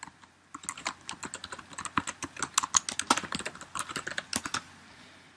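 Typing on a computer keyboard: a quick, uneven run of keystrokes lasting about four seconds, with a short pause half a second in. It stops about a second before the end.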